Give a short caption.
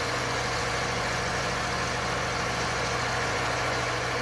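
Cummins four-cylinder diesel engine of a 2006 Bomag 815-2 asphalt paver running steadily.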